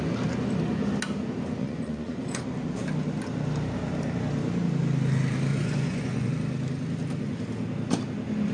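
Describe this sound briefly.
A machine hums steadily and low throughout.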